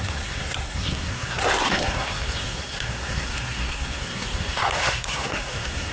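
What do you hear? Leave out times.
Legs wading through shallow floodwater among grass.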